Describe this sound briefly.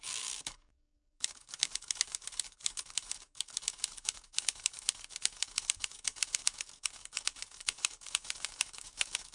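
Manual typewriter keys clacking in rapid, uneven runs of keystrokes.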